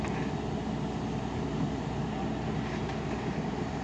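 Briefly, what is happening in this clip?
Volvo crawler excavator's diesel engine and hydraulics working steadily as the machine shifts on a truck bed while being loaded, with its bucket braced on the ground.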